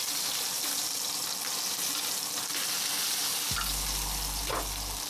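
Ribeye steak frying in a pan, a steady sizzle. A low hum comes in about three and a half seconds in.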